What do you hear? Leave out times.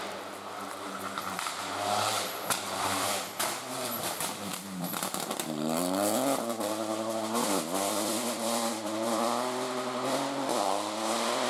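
Rally cars at speed on a gravel stage: turbocharged engines revving up and dropping back at each gear change as they pass, with gravel and stones spraying.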